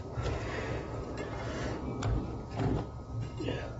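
Two short knocks about half a second apart, over faint room noise, as pieces of fried meat are moved by hand from a wire fry basket into a steel soup pot.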